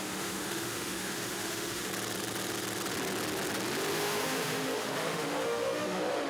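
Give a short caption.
Drag-racing engines of a twin-88mm-turbo Corvette and its opponent, idling steadily.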